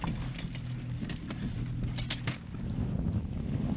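Small aluminum boat's engine humming steadily, with a few sharp clicks and knocks of gear being handled. A little over halfway there is a sudden change to wind on the microphone and water rushing along the hull as the boat runs through choppy water.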